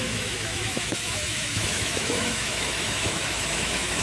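Steady hiss of a water jet spraying upward and raining back down, with a single sharp click about a second in.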